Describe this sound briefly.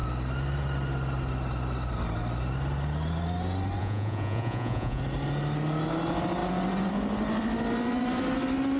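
Honda CBR650R's inline-four engine running at low, steady revs through the first two-thirds.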